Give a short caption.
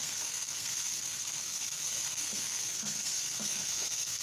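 Diced chicken sizzling in hot oil with garlic and onion while a wooden spatula stirs it, with occasional scrapes and ticks against the pan.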